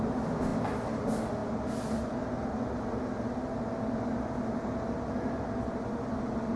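Steady low rumble with a constant hum, the background and handling noise of a camcorder being carried through an empty room. Two brief soft scuffs come about one and one and a half seconds in.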